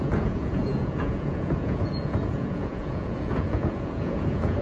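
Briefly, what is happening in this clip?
Inside an R160A subway car running along the track: a steady low rumble of wheels on rail.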